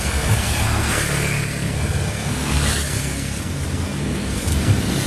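Motorcycle engine running steadily under way, a low hum with a continuous hiss of road noise over it.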